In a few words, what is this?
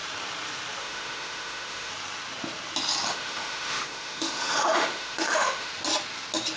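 frying pan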